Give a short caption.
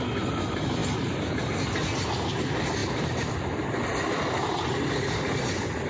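Passenger trains passing close by: loud steady rumble of wheels on rails.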